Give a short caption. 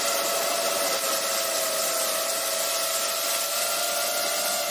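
FPV drone's motors and propellers whining steadily in flight, heard from the camera mounted on the drone, with a rushing hiss of prop wash and air over the microphone.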